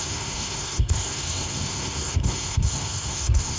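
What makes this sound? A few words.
air blow gun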